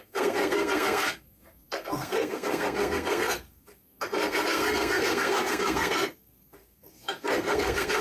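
Hand file rasping on metal, taking a burr off a crash-damaged motorcycle footrest/brake-pedal part. The filing comes in four runs of quick back-and-forth strokes, separated by short pauses.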